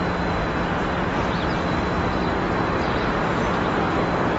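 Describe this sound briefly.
Steady low hum and hiss of a Stadler FLIRT electric multiple unit standing at the platform.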